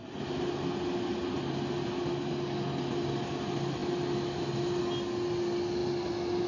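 Grove GMK6300L all-terrain crane's engine running as the crane drives along a road: a steady drone with a constant hum over road noise.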